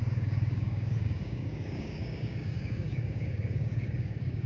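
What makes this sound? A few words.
engine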